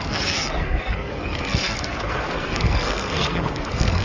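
Wind buffeting the microphone over lapping water, as a spinning reel is wound in on a hooked fish.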